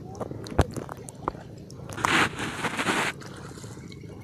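Shallow water splashing for about a second in the middle, as someone wades and handles a fishing net in it. A few sharp clicks and knocks come before it, the loudest about a second in.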